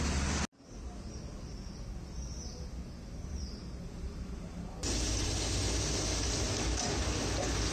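Potato fries deep-frying in a wire basket of hot oil, a steady sizzle that starts suddenly about five seconds in, with one sharp metal clink about two seconds later. Before that come a few seconds of quiet room sound, and at the very start a moment of street traffic noise.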